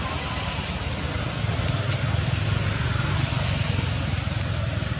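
Low rumble of a road vehicle passing, growing louder about two seconds in and easing toward the end.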